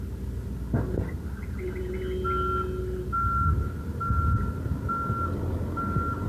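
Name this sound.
reversing alarm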